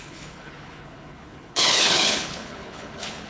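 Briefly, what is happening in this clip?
Power-tool work on wooden boards: a tool runs in several short, stop-start bursts.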